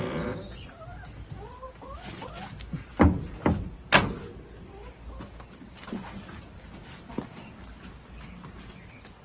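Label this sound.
chicken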